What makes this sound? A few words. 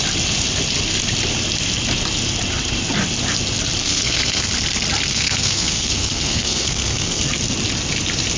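garden hose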